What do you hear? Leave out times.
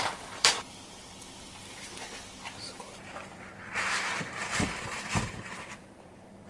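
Popcorn kernels popping, irregular sharp pops that come in quick clusters with short gaps between them, over a faint steady hum.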